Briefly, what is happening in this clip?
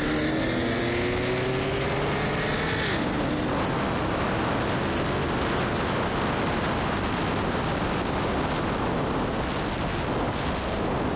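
Wind rushing over a car-mounted action camera at road speed, with car engines running underneath.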